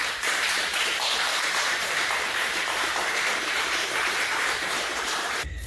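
A small group of people clapping and applauding. The applause cuts off suddenly near the end, where a low rumble comes in.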